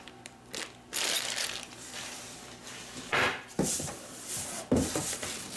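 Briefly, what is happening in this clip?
Plastic packaging wrap crinkling and cardboard being handled.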